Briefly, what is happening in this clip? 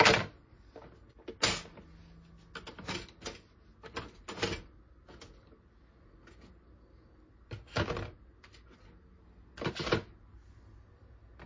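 Kitchenware being handled on a counter.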